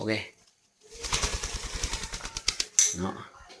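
Spotted dove flapping its wings in a rapid flurry of about ten beats a second for nearly two seconds as it flutters on a wire fan-guard cage.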